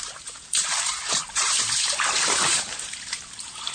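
Shallow water trickling and sloshing in wet mangrove mud, with a sharp click a little under a second in and a longer spell of splashing around two seconds in.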